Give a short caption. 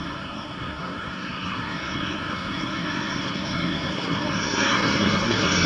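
Light twin-turbofan business jet taking off at full power. The turbine whine and rumble build as it rolls down the runway and peak as it lifts off and passes.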